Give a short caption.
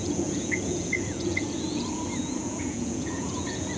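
Natural outdoor ambience: a steady high insect trill with many short high chirps scattered over it, above a steady low noise.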